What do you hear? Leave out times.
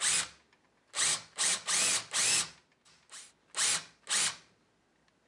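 Cordless drill run in many short trigger bursts, boring out a broken wooden stub lodged in the hole of a chair post; each burst is a whining motor that rises in pitch as it spins up.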